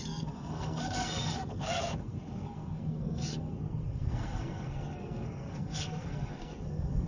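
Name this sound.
RC truck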